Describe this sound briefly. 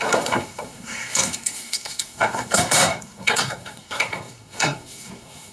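Metal hand tools clinking, knocking and scraping against copper pipework and brass boiler fittings while working at a seized, over-tightened compression fitting, with a few louder metallic knocks that ring briefly.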